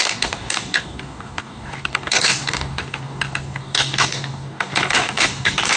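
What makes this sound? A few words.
clicking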